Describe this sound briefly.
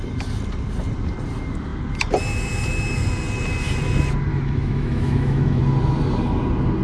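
Harley-Davidson V-twin motorcycle engine being started: a click and low rumble.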